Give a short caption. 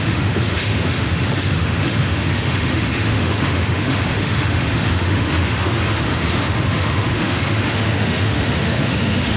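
Heavy freight train going by: several BNSF diesel locomotives working under load on a heavy coil-steel train, with a steady engine sound and the cars rolling past on the rails.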